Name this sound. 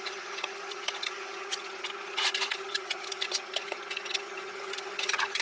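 furniture panels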